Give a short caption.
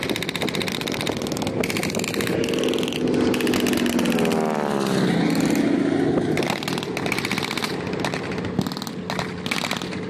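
A propeller airplane makes two low passes overhead, its engine note falling in pitch as it goes by each time. Under it an armoured vehicle's engine runs steadily, with scattered sharp cracks of blank gunfire.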